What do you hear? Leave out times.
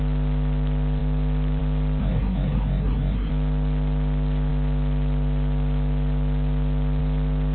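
Steady electrical mains hum at 50 Hz with a ladder of higher overtones over a faint hiss, unchanging throughout.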